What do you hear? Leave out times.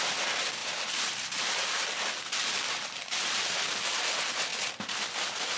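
Sheets of tissue paper crinkling and rustling without pause as they are gathered and bunched around a cup to wrap it.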